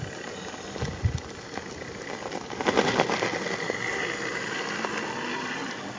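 An RC scale crawler's electric motor and gear drivetrain whining steadily as it climbs a rock slab, with a few clicks and the tyres scrabbling on the rock. It gets louder from about halfway, as the motor works harder.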